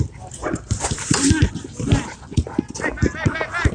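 A small dog making short, high-pitched vocal sounds, a quick run of them in the last second, with people's voices in the background.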